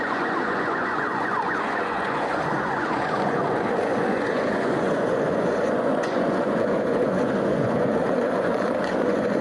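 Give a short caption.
Skateboard wheels rolling over concrete sidewalk paving: a loud, steady rolling noise.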